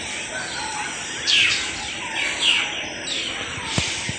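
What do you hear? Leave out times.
Birds calling in the open, a few short falling chirps, over a steady background of outdoor ambience.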